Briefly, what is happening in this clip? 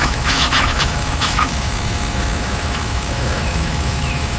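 Outdoor ambience: a steady high-pitched insect drone.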